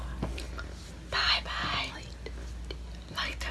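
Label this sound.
whisper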